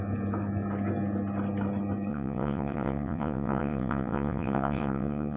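Gorenje Inverter PowerDrive 8 kg front-loading washing machine mid-wash: a steady humming tone, with water and laundry sloshing in the turning drum and small clicks that stop near the end. It is the strange noise the owner reports from this one-year-old machine.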